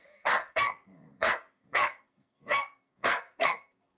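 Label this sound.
dog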